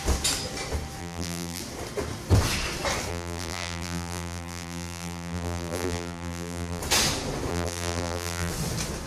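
Cardboard boxes rattling along a metal skate-wheel roller conveyor, with irregular knocks and thumps as cartons are pushed, set down and opened.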